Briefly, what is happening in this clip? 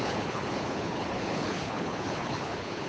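Steady wash of choppy sea and wind.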